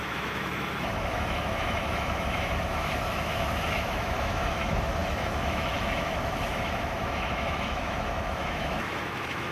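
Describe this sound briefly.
Steady drone of a tractor-trailer's engine and tyres heard from inside the cab.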